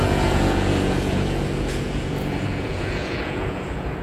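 A low, steady mechanical hum of fixed pitch that fades away over the first couple of seconds, leaving a quieter background hiss.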